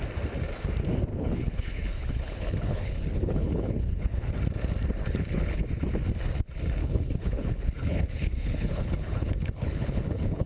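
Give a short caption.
Wind buffeting a GoPro's microphone during a downhill ski run, mixed with the hiss and scrape of skis carving on packed snow that swells with each turn.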